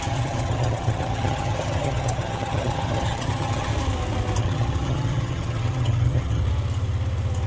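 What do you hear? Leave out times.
Farmall Super A tractor's four-cylinder engine running steadily under load as it pulls a cultivator through a corn row, heard close up from the seat.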